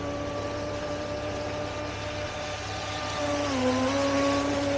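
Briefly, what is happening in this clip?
Brushless electric motors of RC boats whining in a steady tone over a rush of water.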